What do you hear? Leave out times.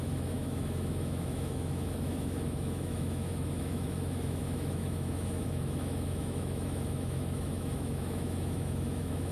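Sonex light aircraft's piston engine and propeller droning steadily in level flight, heard from inside the cockpit.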